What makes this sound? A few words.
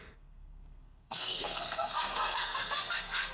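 laughter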